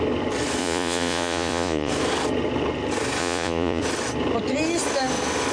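Electric grinding wheel shaping a piece of selenite held against it, a steady rasping grind whose hissing top comes and goes every second or so as the stone is pressed to the wheel and eased off.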